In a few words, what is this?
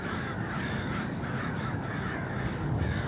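bird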